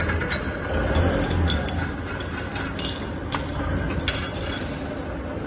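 Scattered light metallic clinks of steel parts being handled: rod ends, nuts and washers knocking together, at irregular intervals over a steady low background hum.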